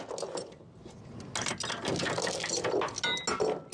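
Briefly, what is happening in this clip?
Steel tie-down chain being pulled through a hook and handled on a trailer deck.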